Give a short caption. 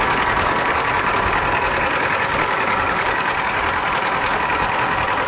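Diesel engine of a Fortschritt E303 self-propelled mower running steadily just after being started, on a test run after its water pump was replaced.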